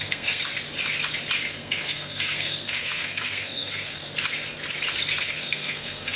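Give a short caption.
A roomful of people playing hand percussion together in a free group improvisation: tambourines, shakers and other small jingling and rattling instruments in a continuous dense shimmer of jingles and clicks, over a steady low hum.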